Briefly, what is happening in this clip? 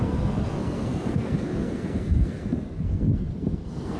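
Sea waves breaking and washing up a beach.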